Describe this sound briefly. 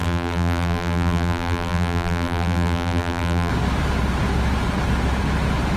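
Mercedes-Benz O405G articulated bus's diesel engine running, heard from inside the passenger cabin as a steady low drone with road and cabin rumble.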